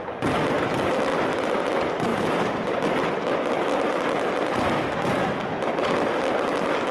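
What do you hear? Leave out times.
Fireworks display: a dense, continuous barrage of aerial shell bursts and crackling.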